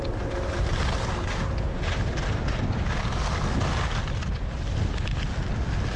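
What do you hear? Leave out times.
Wind buffeting the camera microphone of a skier going downhill, a heavy low rumble, with the skis hissing and scraping over chopped-up groomed snow, swelling and fading with each turn.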